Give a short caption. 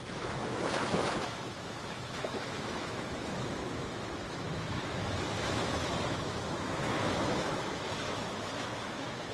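Ocean surf breaking on a beach.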